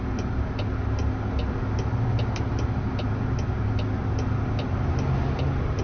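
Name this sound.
turn signal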